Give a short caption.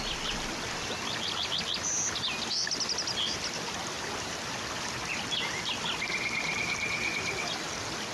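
Steady rush of a waterfall, with birds singing over it: several times a quick run of high chirps, and in between short held whistles.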